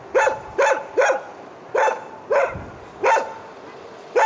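A mixed-breed stray dog barking about seven times in short, sharp barks at irregular intervals. It is a guard bark at strangers: the mother dog is defending her puppies.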